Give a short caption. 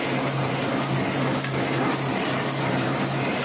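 Heidelberg offset printing press running steadily while it is inked up: a constant low hum and machine noise.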